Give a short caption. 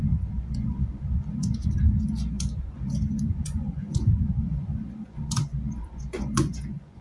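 Scattered light clicks and taps from handling iPad 2 parts, the LCD panel and glass digitizer being fitted back into the housing.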